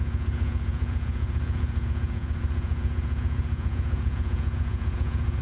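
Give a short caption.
A CSX GE AC4400CW diesel-electric locomotive's engine idling with a loud, steady low rumble.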